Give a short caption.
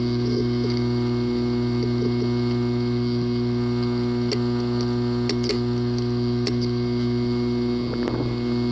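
Failing hard disk drive clicking: a handful of sharp clicks at irregular intervals over a steady hum, typical of a physically damaged disk assembly.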